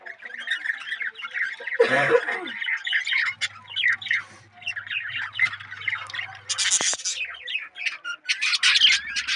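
Budgerigars chirping and chattering in a dense, continuous stream of short squawky calls, with louder, harsher bursts about one and a half seconds in and again about six and a half seconds in.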